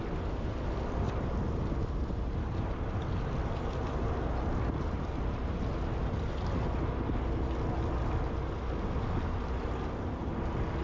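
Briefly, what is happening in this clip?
Sportfishing boat's engine running steadily, with a constant hum over wind and water noise.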